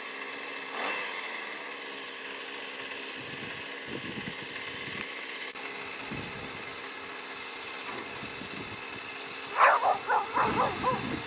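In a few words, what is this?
dog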